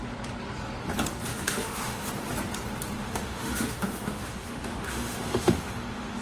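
Patient-lift parts being handled in and out of cardboard boxes: plastic wrapping rustling and cardboard scraping, with a few light knocks, the sharpest a little before the end, over steady room noise.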